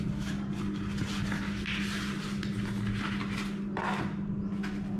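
Paper booklets and a manual rustling as they are handled and laid down on a tabletop, with light knocks, the sharpest about two seconds in and again at four seconds, over a steady low hum.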